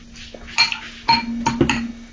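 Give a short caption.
Metal spoon clinking against a glass bowl of cereal and milk.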